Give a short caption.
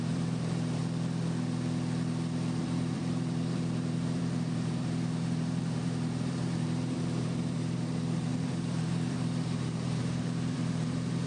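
1958 Cessna 172's six-cylinder Continental O-300 engine and propeller droning steadily in flight, heard inside the cabin with a hiss of rushing air.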